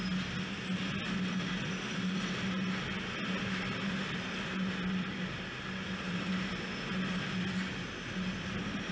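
A freight train of tank wagons running past at speed close by: a continuous, steady wheel-and-rail noise with an uneven low hum, until the last wagons go by.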